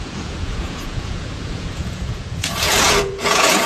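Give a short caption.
A long crosscut saw cutting through a log in rhythmic push-pull strokes.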